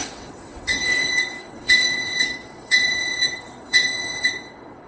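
Garage door opener sounding its warning beeper: four steady high-pitched beeps, each about half a second long, spaced about a second apart.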